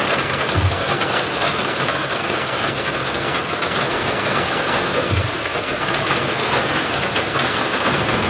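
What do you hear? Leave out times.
Steady rain hiss of a thunderstorm.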